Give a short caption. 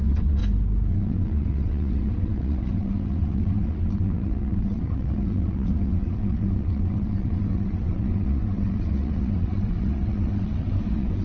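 Scania OmniCity city bus heard from the passenger cabin while driving, its engine cooling fan running loudly as a steady drone that drowns out the engine, over low road rumble.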